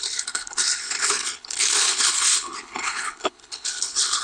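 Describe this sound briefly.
Crinkly paper packaging being handled, rustling and crinkling in irregular bursts with short pauses between.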